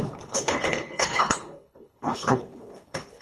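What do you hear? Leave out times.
A milling machine runs as an end mill takes a decent cut on a brass rod held in a hex collet block, machining a flat of a hex.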